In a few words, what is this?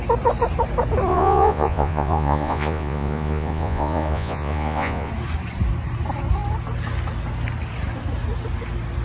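chicken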